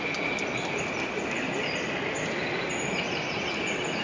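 Steady din of a busy exhibition hall, with short high-pitched chirps over the top from about a second in.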